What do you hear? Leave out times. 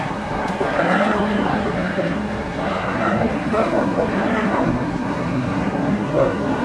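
A steady low engine drone, with voices talking in the background.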